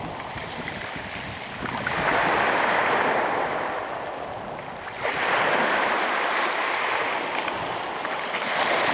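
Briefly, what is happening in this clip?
Small sea waves breaking and washing up a pebble beach.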